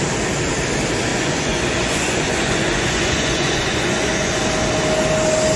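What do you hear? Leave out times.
Steady rumble and whine of a Boeing 787 airliner's engines during pushback, heard across the apron.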